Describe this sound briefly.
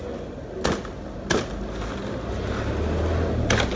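Meat cleaver chopping into a plant's root clump.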